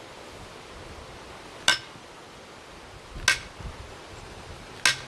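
Three sharp strikes of a hatchet on the end of a hickory handle, about a second and a half apart, each ringing briefly. The blows drive the handle into the tool head's eye to seat the loose head tight.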